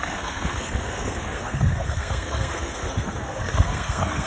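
Water rushing past the stern of a small sailboat under way, with wind buffeting the microphone in uneven gusts.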